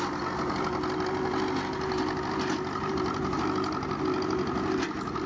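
Ursus C-360 tractor's four-cylinder diesel running steadily as the tractor pulls away under throttle while the engine is still cold.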